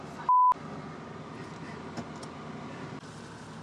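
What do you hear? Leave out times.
Toyota Land Cruiser 80 series engine running steadily.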